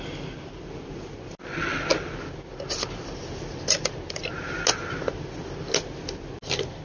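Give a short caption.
Small sharp plastic clicks and rattles from handling a Canon EOS 2000D DSLR camera, its battery and lens cap.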